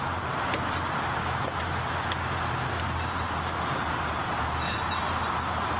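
A steady, loud droning hum with a hiss over it, unbroken throughout. A few faint light clicks come through, from the plastic intake box and heat shield being pressed down onto their rubber grommets.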